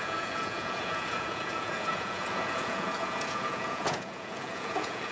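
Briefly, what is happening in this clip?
Steel wheels of a hand-pushed horse tram rolling along the rails, a steady rolling noise carrying a high whine from the wheels.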